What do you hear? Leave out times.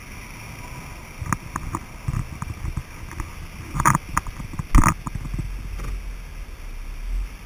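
Inside a vehicle creeping along a sand-covered road: a low steady cabin noise with scattered small knocks and rattles.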